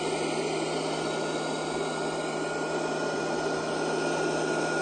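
Ryobi P755 18-volt cordless workshop blower running steadily: an even rush of air over a low hum, with a thin high whine from the motor.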